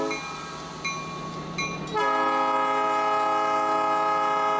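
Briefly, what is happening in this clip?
Air horn of GP7U diesel locomotive 2207 sounding a loud chord in two long blasts.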